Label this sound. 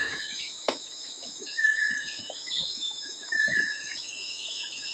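insects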